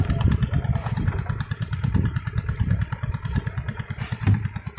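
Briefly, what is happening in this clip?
A small engine running steadily with a rapid low putter.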